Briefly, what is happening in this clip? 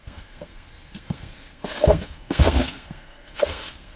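Footsteps and handling noises inside a small camper.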